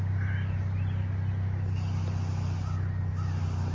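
Steady low motor hum, with a few faint bird calls over it.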